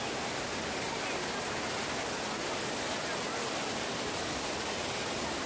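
Overflowing lake water pouring over a low weir and rushing across a concrete spillway apron: a steady, unbroken rush of water.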